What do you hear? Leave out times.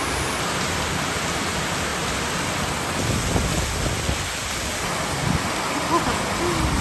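Heavy rain pouring down: a steady hiss.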